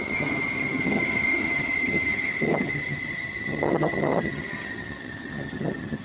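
Trenitalia MDVC and MDVE passenger coaches rolling along the platform as the train arrives. A steady high squeal from the wheels and brakes runs throughout and sags slightly in pitch near the end. A few dull thumps come from the running gear.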